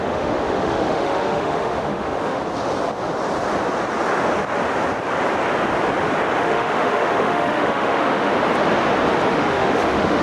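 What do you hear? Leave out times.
Wind buffeting the microphone over breaking surf: a steady, loud rushing noise.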